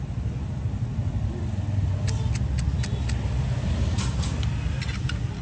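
A steady low rumble of road traffic, with two quick runs of sharp clicks in the second half as a Zippo lighter's metal insert and case are handled.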